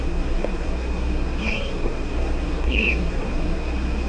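Two short high squeaks, each dipping and rising in pitch, from the glass thistle tube on the skin of the forearm as the vacuum suction lets go, over a steady low hum.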